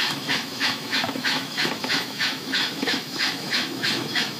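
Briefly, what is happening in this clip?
ESU LokSound DCC sound decoder in an O gauge model locomotive playing an LBSC Terrier steam sound.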